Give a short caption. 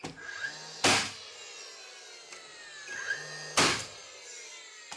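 Pine tongue-and-groove boarding being fitted by hand.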